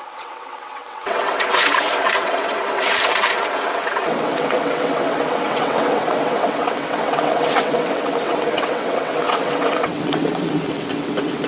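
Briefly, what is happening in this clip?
Wood being handled and worked at a bench.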